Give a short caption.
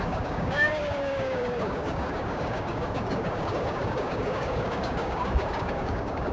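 Amusement-ride car rolling along its track, a steady running noise throughout, with a few faint voices calling out now and then.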